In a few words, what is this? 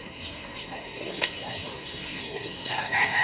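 rooster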